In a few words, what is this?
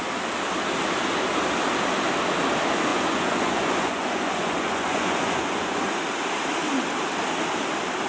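ship wake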